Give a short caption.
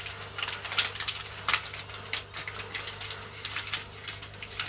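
Steady low hum of an aquarium's hang-on-back filter running, under many irregular light clicks and taps, a couple of them louder.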